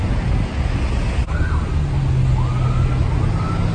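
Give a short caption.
Outdoor street ambience dominated by a steady low rumble of idling vehicle engines.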